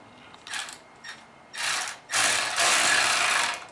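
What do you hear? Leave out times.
Cordless electric ratchet with a 5/16 socket driving a bolt through a metal bracket into a wall stud.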